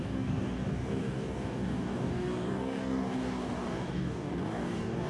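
Super Modified mud-racing vehicle engines running at high revs, the pitch rising and falling as they race through the mud pit.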